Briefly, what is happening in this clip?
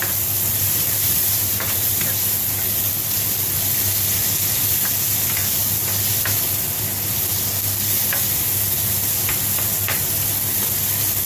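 Sliced red bell pepper, onion and garlic sizzling in hot oil in a frying pan, stirred with a plastic ladle.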